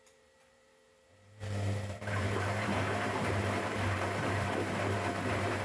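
Electrolux EWF10741 front-loading washing machine starting up about a second in: a steady low hum with a loud, even rushing noise over it, running on.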